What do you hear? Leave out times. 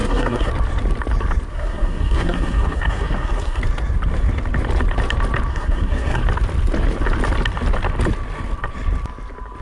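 Mountain bike descending a dirt trail: wind buffeting the camera microphone over the rattle and chatter of the bike and tyres on rough ground, with a faint steady whine underneath.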